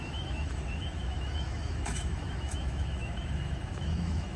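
Steady low wind rumble on the microphone, with faint high chirps repeating in the background and a single sharp click about one and a half seconds in.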